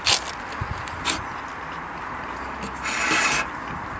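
Cutlery on plastic plates during a meal: a sharp clink, a second lighter one a second later, and a short scraping sound about three seconds in.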